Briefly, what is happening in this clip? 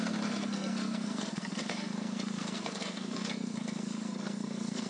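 Hero Splendor motorcycle's single-cylinder four-stroke engine running under load as it drags a rear-mounted soil-levelling blade and tines through loose earth.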